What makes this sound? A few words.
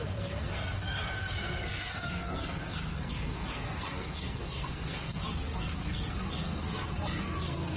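rooster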